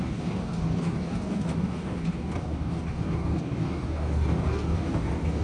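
Sterling LT8500 truck's Mercedes-Benz MBE900 diesel engine idling steadily.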